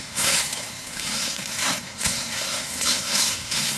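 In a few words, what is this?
knocks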